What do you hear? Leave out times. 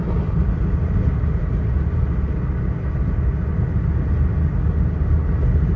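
Steady low road and engine rumble inside the cabin of a car moving along a highway.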